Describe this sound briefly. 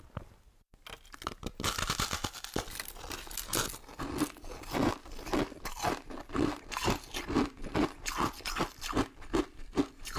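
Freezer frost being bitten and chewed, close to the mouth.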